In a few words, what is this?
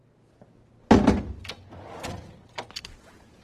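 toolbox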